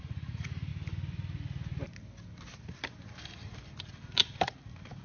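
Wooden logs knocking against each other as they are stacked between bamboo stakes: a small knock about three seconds in and two sharp clunks close together about a second later. A low engine-like drone runs for the first two seconds and then stops.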